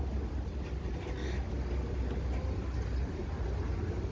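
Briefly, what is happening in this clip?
Metro station escalator running: a steady low rumble.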